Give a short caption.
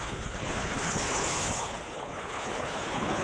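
Freefall wind rushing over a helmet-mounted action camera's microphone: a loud, steady rush with slow swells.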